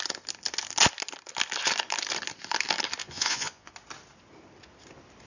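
A Yu-Gi-Oh! Shadow Specters booster pack's foil wrapper being torn open and crinkled by hand, with a sharp crack about a second in. The crinkling stops after about three and a half seconds.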